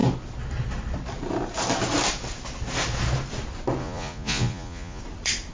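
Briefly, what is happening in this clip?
Foil trading-card pack wrappers and cards being handled and torn open: irregular crinkles, rustles and sharp clicks.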